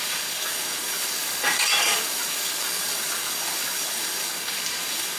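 Covered grain hopper cars of a freight train rolling past, a steady hiss of steel wheels on rail, with a brief louder clatter about two seconds in.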